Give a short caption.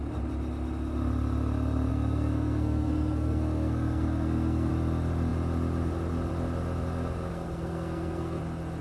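Kymco Quannon 125 motorcycle's single-cylinder engine running at a steady cruise of about 60 km/h, with wind rushing over the helmet-mounted microphone.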